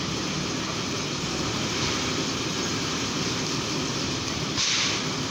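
Truck-mounted mobile crane's diesel engine running steadily while it holds a suspended load, with a brief loud hiss about five seconds in.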